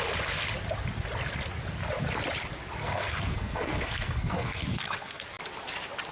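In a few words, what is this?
wading footsteps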